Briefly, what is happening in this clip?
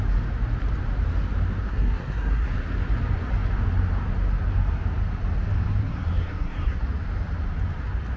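Steady road traffic noise.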